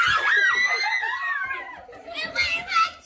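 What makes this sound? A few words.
scream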